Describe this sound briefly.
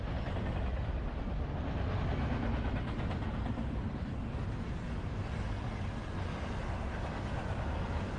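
Double-stack intermodal container freight train rolling past: a loud, steady rumble and clatter of steel wheels on rail.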